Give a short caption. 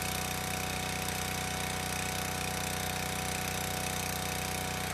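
Small gas engine of a hydraulic log splitter running steadily while cherry logs are split.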